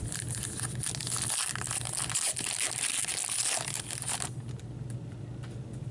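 A foil trading-card pack wrapper being torn open and crinkled by gloved hands, a dense crackling that runs for about five seconds and then stops.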